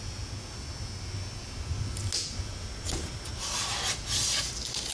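Masking tape being laid and pressed down by hand on a fiberglass boat dash: sharp snaps of the tape about two and three seconds in and again in a quick cluster near the end, with a stretch of rubbing in between.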